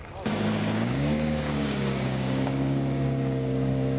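A rally car's engine cuts in suddenly about half a second in, rises in pitch for a moment, then runs at a steady idle.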